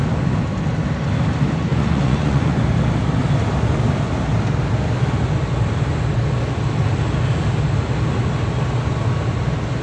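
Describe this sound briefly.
Steady low drone of a diesel truck cruising at highway speed, heard inside the cab, with engine, tyre and wind noise blended together.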